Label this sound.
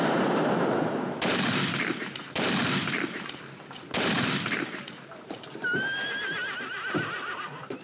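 revolver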